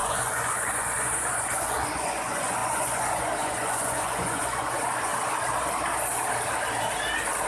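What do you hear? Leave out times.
Steady rush of river water running over a line of rocks and small rapids, with a high insect buzz above it.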